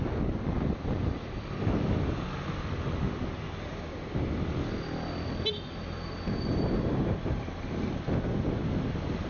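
Motorcycle engine running steadily while riding through city traffic, with road and traffic noise around it; a short click about five and a half seconds in.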